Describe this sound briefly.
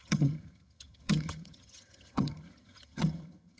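A heavy knife chopping into the dry, split wood of a dead standing tree trunk.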